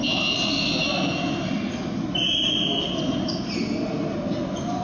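Basketball gym noise during a game: a low murmur of voices echoing in the large hall, with a couple of faint knocks. A high steady tone runs for about two seconds from near the start, and a shorter, louder one comes just past the middle.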